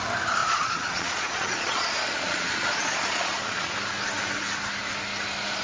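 Several 1/8-scale radio-controlled late model race cars lapping an oval, their small engines whining at high pitch that rises and falls as cars pass through the turns, over a steady hiss of tyres on the track.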